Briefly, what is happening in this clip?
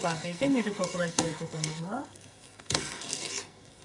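Sugar syrup bubbling at the boil in a stainless steel saucepan while a metal spoon stirs it, scraping round the pan.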